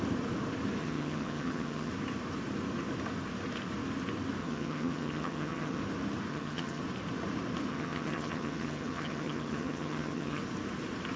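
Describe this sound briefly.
Steady heavy rain falling during a thunderstorm, with scattered sharp drop ticks.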